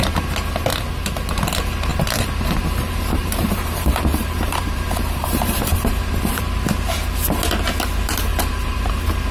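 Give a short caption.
Screwdriver unscrewing the screws of a plastic heat gun housing.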